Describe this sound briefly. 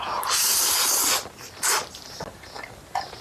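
Yakisoba noodles slurped up from chopsticks in about five short, hissy bursts, with wet chewing and mouth clicks between them.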